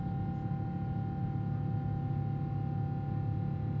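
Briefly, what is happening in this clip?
A Boeing 777-300ER's GE90-115B turbofan at climb thrust, heard inside the cabin: a steady deep rumble with the buzzsaw drone of several unchanging tones from the fan.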